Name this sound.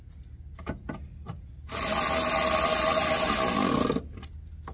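rattle gun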